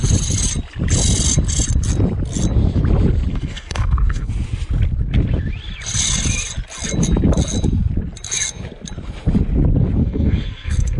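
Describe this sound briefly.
A spinning reel whirring in repeated short bursts as its handle is cranked to work a lure back in. Under it, wind buffets the microphone and water laps.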